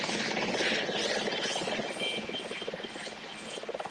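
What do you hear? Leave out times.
Coastguard search-and-rescue helicopter running.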